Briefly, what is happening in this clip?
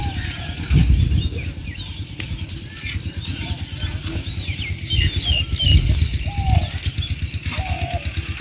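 Small birds chirping and calling on and off, over a steady low, fast throbbing noise.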